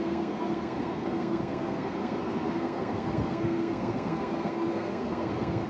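Metrovalencia electric train at a station platform, its motors and onboard equipment giving a steady hum that fades in and out over a constant rushing noise.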